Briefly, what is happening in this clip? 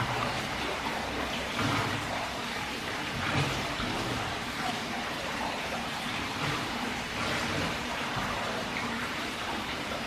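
Hot-spring water pouring steadily into an onsen bath: a continuous splashing rush of water.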